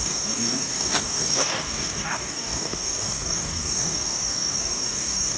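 Insects droning steadily at a high pitch in the forest, with a few brief scratchy clicks about a half to two seconds in.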